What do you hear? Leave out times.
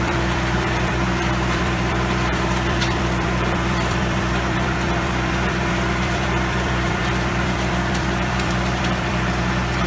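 Antonio Carraro TRX 9900 compact tractor's diesel engine running at a steady working speed while driving a rear-mounted rotary tiller (rotavator) through the soil.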